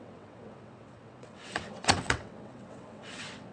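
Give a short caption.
Irregular clicks, taps and rustling from the plastic case and metal keyboard plate of an HP Stream 13 laptop being handled and separated by hand during disassembly.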